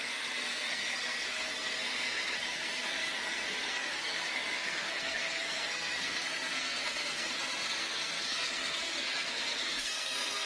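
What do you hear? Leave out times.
Sawmill machinery running steadily, giving a constant mechanical noise.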